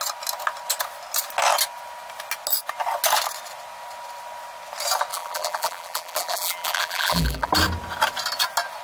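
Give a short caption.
Hand tin snips cutting thin sheet metal: a quick run of sharp snipping clicks and metal scraping.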